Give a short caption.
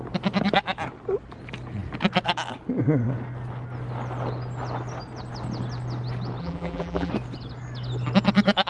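Goats bleating up close.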